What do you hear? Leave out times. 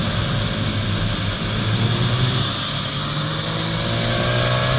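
Motorcycle engine running under way.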